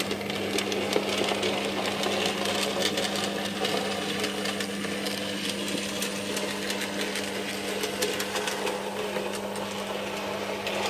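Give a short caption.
Graham Farish N gauge Coronation class model locomotive running along the track: a steady whirr of its small motor and wheels on the rails over a steady low hum.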